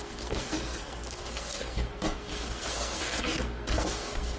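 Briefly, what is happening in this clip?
Handling noise from a cardboard box and plastic-sleeved photo sheets: scattered soft knocks and taps.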